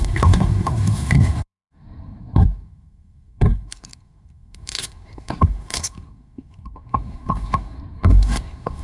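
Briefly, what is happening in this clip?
Hatchet chopping into wood on a log chopping block.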